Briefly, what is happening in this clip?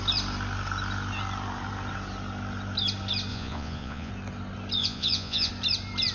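Birds calling in short runs of quick, high chirps, several times over.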